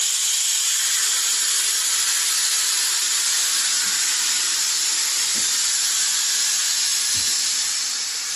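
Steady, loud hiss of compressed air rushing out of a Cadillac hearse's newly installed rear air-ride bags as they are dumped all the way, letting the car drop to the ground. The hiss eases slightly toward the end, with a few faint low knocks from the suspension settling.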